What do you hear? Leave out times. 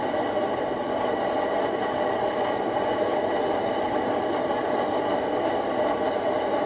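MSR DragonFly pressurised liquid-fuel stove burning steadily under a boiling pot, a constant even rushing noise with a faint steady hum in it.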